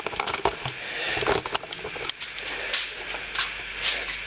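Handling noise: scattered light clicks and rustling as a handheld camera is moved about, with no steady tone or rhythm.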